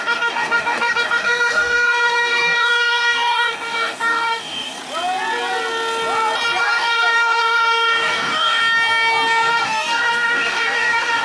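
Protesters' horns sounding long, steady blasts, one held for most of the time with a second, lower horn joining in the middle, while voices shout over them.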